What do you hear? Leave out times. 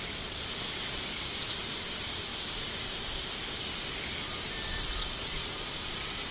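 Outdoor ambience: a steady high-pitched insect drone.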